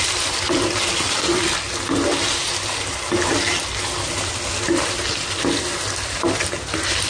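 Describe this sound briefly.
Thick chicken masala sizzling in a nonstick kadai as it is stirred with a slotted spatula, over a steady faint hiss.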